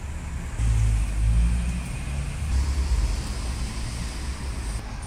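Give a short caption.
Road traffic outdoors.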